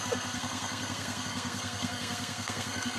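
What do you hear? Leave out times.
Polaris Sportsman ATV engine running steadily at low revs, with a couple of faint clicks.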